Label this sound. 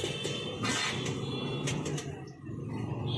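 vehicle engine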